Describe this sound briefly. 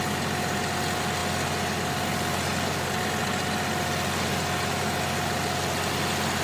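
John Deere 5045E tractor's diesel engine running steadily under load while pulling a moldboard plow, heard from the operator's seat.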